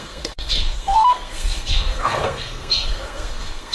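Birds chirping: short high chirps repeating about once a second, with a couple of lower calls that slide down in pitch.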